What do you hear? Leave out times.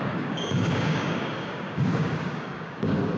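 Basketball bouncing on a hardwood gym floor, with many sharp impacts at irregular spacing that echo in the large gym. Short high squeaks of sneakers on the court come and go between the bounces.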